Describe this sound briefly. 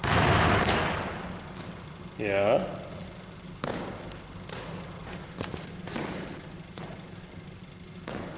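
Basketball bouncing on a hardwood gym floor.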